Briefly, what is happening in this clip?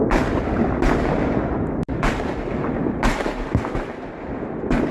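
Fireworks display: aerial shells bursting overhead in about a dozen sharp bangs at irregular intervals, some in quick pairs, over a continuous rumble.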